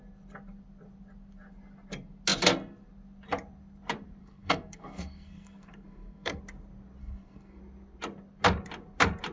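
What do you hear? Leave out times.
Scattered clicks and knocks from a T-handle hex key and hands working the mounting screws of a CO2 laser cutter's X-axis rail.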